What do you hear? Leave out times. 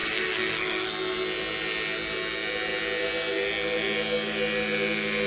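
Small rotor spinning on top of a pancake coil, a steady mechanical whir made of several humming tones over a high hiss.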